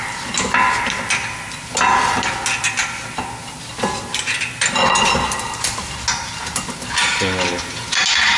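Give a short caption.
Metal clicks, knocks and scraping from a VW Polo 6R rear brake caliper being moved about by hand on its bracket and disc.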